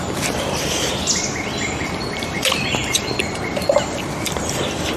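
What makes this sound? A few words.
knocks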